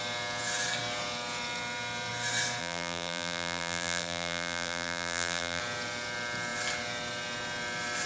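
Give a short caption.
Electric barber hair clippers with a plastic guard attached, running with a steady buzz.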